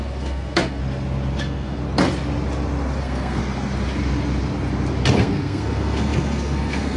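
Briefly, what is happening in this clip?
Steady low hum of an idling engine.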